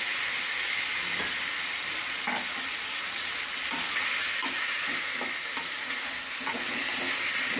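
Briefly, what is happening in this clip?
Marinated chicken pieces sizzling steadily in hot oil in a kadai.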